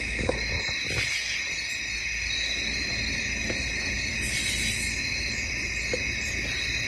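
Steady high-pitched chorus of night insects, unbroken throughout.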